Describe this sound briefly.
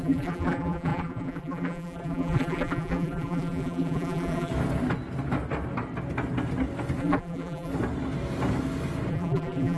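KATO HD512E crawler excavator's diesel engine running under load, heard from inside the cab. Its note swells and dips as the hydraulics work the arm and bucket, with a rising-and-falling hydraulic whine and scattered knocks.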